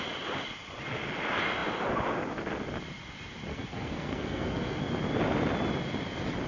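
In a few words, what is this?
wind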